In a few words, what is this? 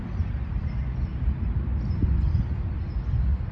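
outdoor ambience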